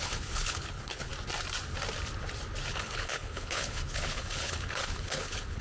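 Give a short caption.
Bubble wrap and plastic stretch film crinkling and rustling as a parcel's wrapping is cut and pulled open by hand, in quick irregular crackles.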